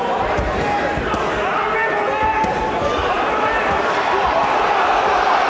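Boxing arena crowd noise with scattered shouts, broken by several sharp thuds of punches landing on gloves and body.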